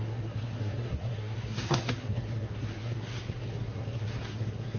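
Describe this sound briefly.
Paper towel rustling and crinkling as gloved hands press it over raw cutlassfish fillets to blot them dry.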